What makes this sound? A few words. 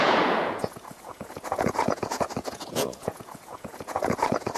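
rifle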